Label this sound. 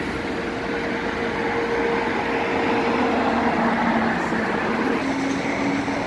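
road traffic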